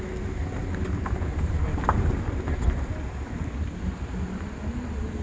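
Car driving on a rough, unpaved mountain road, heard from inside the cabin: a steady low engine and tyre rumble with a few sharp clicks and knocks about one and a half to two and a half seconds in.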